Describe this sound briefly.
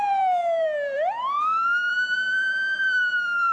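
Los Angeles Fire Department fire engine's siren wailing as the engine responds.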